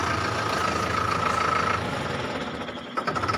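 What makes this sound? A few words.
tractor engine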